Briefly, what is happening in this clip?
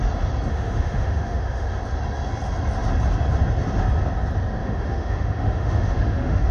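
Freight train of flatcars loaded with open-top waste containers rolling past close by: a steady noise of steel wheels running on the rails.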